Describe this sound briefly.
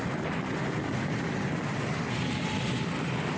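Steady rush of wind and tyre noise from a Nami electric scooter riding fast on a concrete road, picking up speed from about 30 to nearly 50 mph.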